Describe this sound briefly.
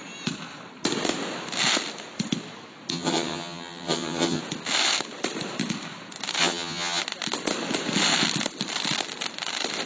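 Aerial fireworks bursting in quick succession: sharp bangs mixed with dense crackling from crackling-star effects.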